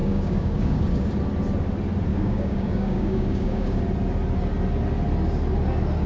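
Scania DC9 9.3-litre bus engine heard inside the cabin, pulling hard high in its rev range under acceleration, its pitch climbing slowly as the revs rise towards the red line.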